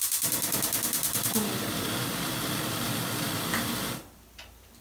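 Gas cooktop burner being lit: the electric igniter clicks rapidly, about ten a second, until the flame catches. The burning gas then runs as a steady rush that stops suddenly a little after four seconds in.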